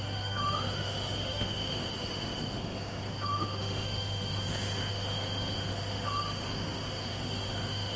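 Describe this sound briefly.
Crickets trilling steadily at a high pitch.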